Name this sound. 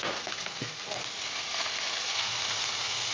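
frying meat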